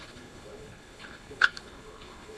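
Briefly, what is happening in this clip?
Light, irregular metal clicks and taps of an open-end wrench working the rotor nut of a spinning fishing reel as it is tightened.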